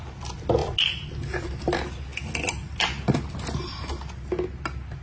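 Scattered light clicks, taps and rustles of small things being handled in a small room, with a sharp click about a second in and another about three seconds in.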